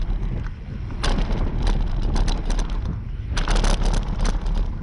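Mountain bike descending a dirt trail: wind buffeting the microphone over tyre noise on the dirt, with bursts of rattling and clicking from the bike over bumps about a second in and again around three and a half seconds in.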